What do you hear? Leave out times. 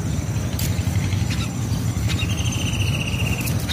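Outdoor ambience under a steady low rumble.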